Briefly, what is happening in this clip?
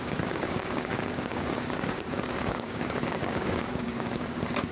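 Steady rain pattering on the tarp overhead and the wet ground, a dense hiss full of small sharp drop taps.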